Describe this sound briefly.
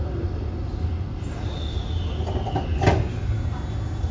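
Interior running sound of a Toei Asakusa Line 5300-series subway car, heard from above its VVVF inverter, with a steady low rumble throughout. There is a falling whine.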